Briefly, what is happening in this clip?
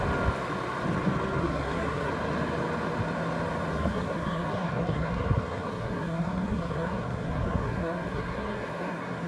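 Tractor engine running steadily.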